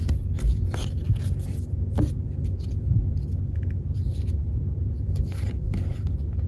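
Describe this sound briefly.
Baseball trading cards being flipped through by hand: faint slides and flicks of card stock as each card is moved from the front of the stack to the back.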